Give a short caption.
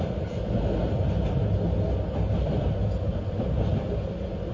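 Running noise of a 762 mm narrow-gauge Yokkaichi Asunarou Railway train heard from inside the car: a steady low rumble of wheels on rail, with a few faint clicks from rail joints.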